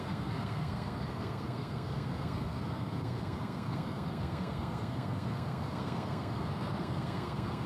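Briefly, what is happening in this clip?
Small diesel locomotive of a sugar-cane field railway running with its train of empty cane wagons, a steady low engine rumble.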